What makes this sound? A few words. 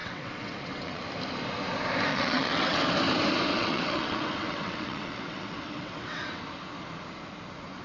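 vehicle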